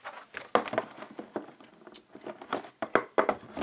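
Hands handling a cardboard board-game box and its paper contents: a run of short taps and knocks with light rustling of cardboard and paper.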